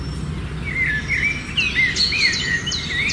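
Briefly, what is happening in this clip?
Small birds chirping and calling throughout in quick, high, rising and falling notes, over a low steady hum.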